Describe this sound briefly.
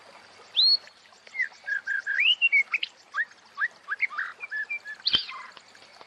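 Female white-rumped shama calling in bursts of quick high chirps and short rattling trills, with pauses between them and a faint steady high tone underneath. This is the female call played to bring a male shama into breeding condition.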